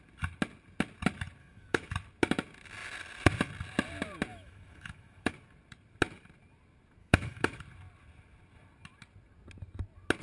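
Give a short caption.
Aerial fireworks display: shells bursting in rapid, irregular succession, dozens of sharp bangs through the whole stretch.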